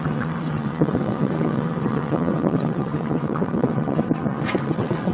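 Water slapping and splashing against a boat's hull, with wind on the microphone. A steady low hum cuts off about a second in.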